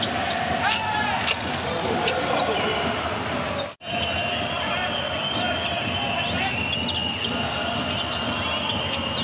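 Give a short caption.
Basketball game sound in an arena hall: a ball bouncing on the hardwood court with sharp impacts, over steady crowd noise and voices.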